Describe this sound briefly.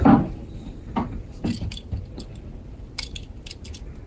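Hot Wheels blister pack being torn open by hand.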